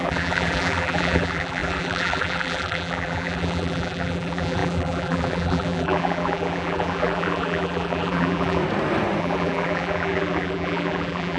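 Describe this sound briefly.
Helicopter flying over the sea: steady rotor and engine noise with wind on the microphone.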